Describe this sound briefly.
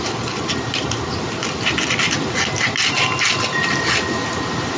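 Sandpaper rubbed by hand along a forest red gum didgeridoo: a continuous scratchy rasp of stroke after stroke.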